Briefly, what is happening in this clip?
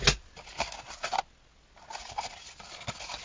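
Hands opening a small cardboard watch box and lifting out a watch on a clear plastic stand.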